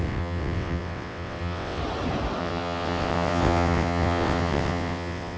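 Waves washing on a shore: a steady rushing surf that swells a little about three and a half seconds in and cuts off at the very end.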